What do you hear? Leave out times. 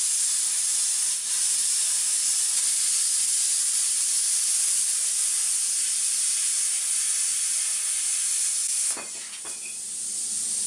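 Hypertherm Powermax65 plasma cutter cutting an opening in steel angle iron. A few short puffs of hiss come first.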